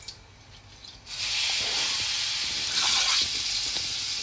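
Hot oil ladled onto chili powder and seasonings, sizzling. A sudden loud hiss starts about a second in, holds steady and swells about three seconds in.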